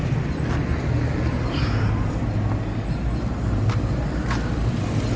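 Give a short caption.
Road traffic on a town street.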